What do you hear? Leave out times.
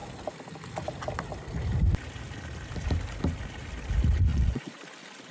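A large kitchen knife slicing a walnut-filled churchkhela on a wooden board: sharp taps of the blade against the board.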